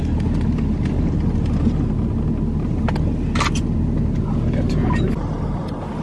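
Car engine running at idle, a steady low hum heard from inside the cabin, with a couple of light clicks about three seconds in.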